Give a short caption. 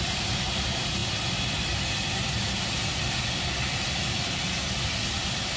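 Steam locomotive Bahamas, an LMS Jubilee class 4-6-0, standing at a platform.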